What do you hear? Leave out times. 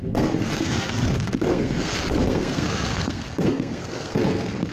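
Epic Fireworks Silver Willow 50-shot barrage cake firing.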